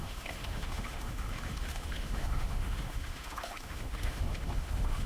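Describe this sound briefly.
Swollen river rushing past in high water: a steady wash of flowing water.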